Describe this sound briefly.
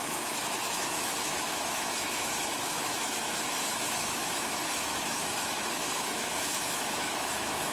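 Eurocopter EC135 rescue helicopter's twin turbine engines and rotors running on the ground: a steady, loud turbine and rotor noise.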